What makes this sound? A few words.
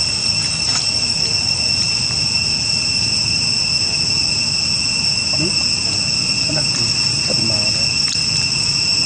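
insect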